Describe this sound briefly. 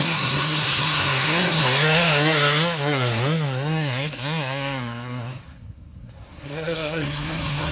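Suzuki RM250 two-stroke dirt bike engine revving hard, its pitch rising and falling with the throttle.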